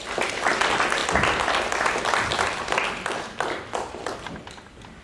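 Audience applauding, loudest over the first three or four seconds and fading away near the end.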